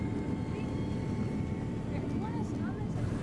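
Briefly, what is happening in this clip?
Yamaha outboard motor on a schooner's yawl boat running steadily, its sound slowly growing louder.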